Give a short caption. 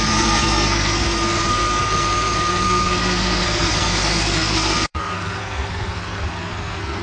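Sculpfun S30 Ultra diode laser engraver running while cutting plywood: a steady hum of its fan and motors with a thin, steady whine.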